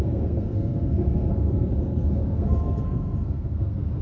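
Steady low rumble of a moving train heard from inside the passenger carriage, with a faint steady hum and a brief higher tone about three seconds in.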